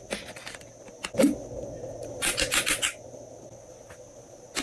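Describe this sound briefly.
Sharp clicks and taps from hands handling small plastic items.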